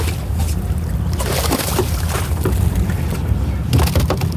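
A flounder splashing and thrashing at the water's surface as it is scooped up in a landing net, followed by knocks as the net comes over the side onto the boat's deck, over a steady low rumble of wind and water.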